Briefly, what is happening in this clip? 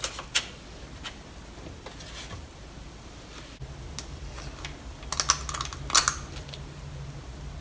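Scattered sharp clicks and light scrapes from a stainless steel spring-release ice cream scoop working stiff cookie dough: the scoop scraping a glass bowl and its release lever snapping as it drops dough balls onto a parchment-lined baking tray. The clicks come in small groups.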